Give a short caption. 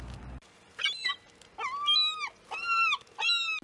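Gulls calling.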